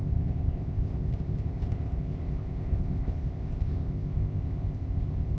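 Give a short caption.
Cabin noise of a moving car: a steady low rumble of engine and tyres on an asphalt road, heard from inside the car.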